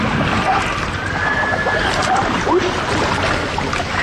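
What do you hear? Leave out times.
Water splashing and sloshing.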